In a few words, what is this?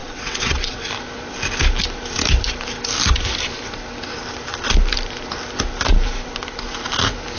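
carving knife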